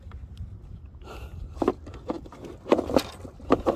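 Lures, tackle and plastic bait packets clicking and rattling as hands rummage through a plastic tackle box. The clicks and knocks come thicker in the second half, over a steady low rumble.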